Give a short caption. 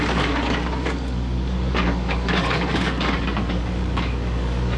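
Yanmar ViO80 excavator's diesel engine running steadily under load while the bucket digs.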